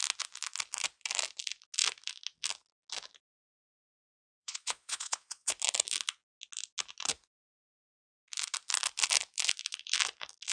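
Velcro hook-and-loop fastener crackling in three spells of about three seconds each, made of many quick rasping strokes, with dead silence between them.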